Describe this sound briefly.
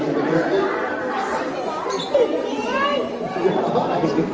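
Many children talking and calling out at once, an unbroken babble of young voices in a large indoor space.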